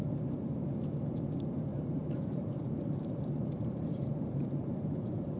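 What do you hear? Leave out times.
Steady airliner cabin noise in flight: a low, even rush of engines and airflow, with a few faint clicks.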